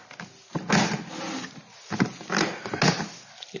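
Hard plastic knocks and clatter from a homemade oil-draining spinner's container and lid being handled, about five sharp knocks, the loudest about a second in.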